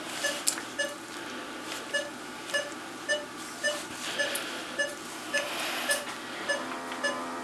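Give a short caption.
Surgical patient monitor beeping in time with the anaesthetised dog's pulse.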